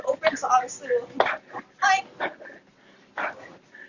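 Indistinct voice sounds with no clear words, coming in short broken bursts mixed with sharp noisy breaths, then fading near the end.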